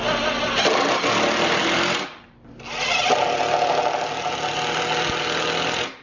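Cordless DeWalt impact driver hammering 3-inch deck screws into the corner of a wooden frame, in two runs, one screw each, with a short pause between them.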